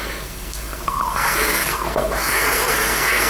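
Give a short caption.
A drag on a vape.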